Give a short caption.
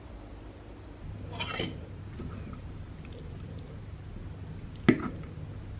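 Metal fork clinking and scraping on a ceramic plate during a meal.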